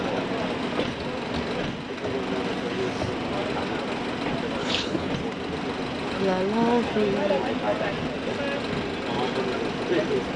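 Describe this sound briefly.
Inside a passenger train coach rolling slowly through a station: a steady low engine hum.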